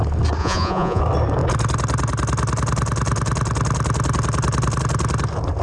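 Paintball markers firing a rapid, even string of shots for several seconds, over a steady low rumble.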